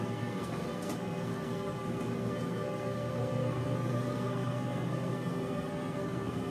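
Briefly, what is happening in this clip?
Electric train running along the track, heard from inside the driver's cab: a steady low rumble with several steady whining tones from the drive.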